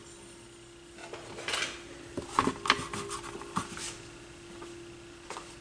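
Platter mats being swapped on a Technics SL-1301 turntable: the rubber mat lifted off and a cork mat laid on and smoothed down, giving a scatter of light clinks, knocks and scrapes between about one and a half and four seconds in. A faint steady hum runs underneath.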